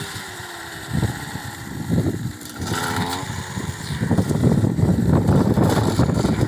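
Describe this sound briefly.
Petrol brush cutter engine revving up and falling back again and again. In the later part it makes noisy, ragged stretches as the cutting head thrashes through dry grass and weeds.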